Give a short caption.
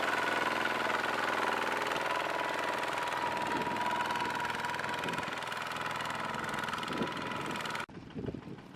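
Kubota ZT155 power tiller's single-cylinder diesel engine running under load as the tiller and its loaded trailer work through sticky mud.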